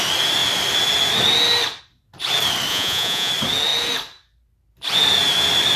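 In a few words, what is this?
power drill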